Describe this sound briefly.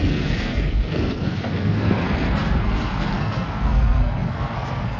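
A heavy tanker truck crashing and rolling over: a long, loud crashing rumble.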